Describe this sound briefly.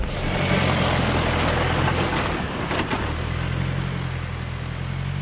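Jeep Wrangler driving over a rough off-road track: the engine runs under changing load, with frequent knocks and rattles.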